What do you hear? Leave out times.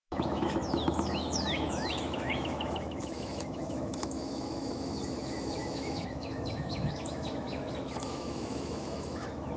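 Wild birds calling outdoors: many short, quick chirps over a steady low background rumble.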